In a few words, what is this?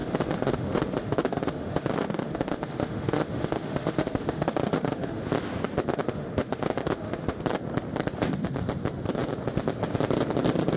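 fireworks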